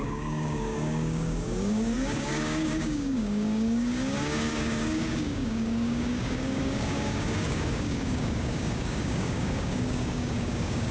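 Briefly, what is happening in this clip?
Turbocharged Mazda RX-7 engine accelerating hard through the gears.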